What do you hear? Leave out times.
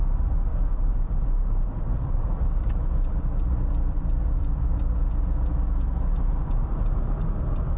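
Steady low rumble of engine and road noise inside a Nissan Navara pickup's cabin cruising at highway speed.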